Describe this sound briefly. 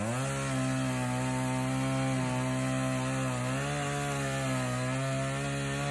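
Chainsaw running hard while cutting into a tree trunk, its pitch sagging each time the chain bites into the wood under load.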